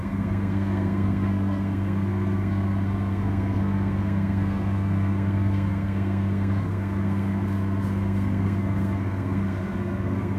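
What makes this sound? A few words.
excavator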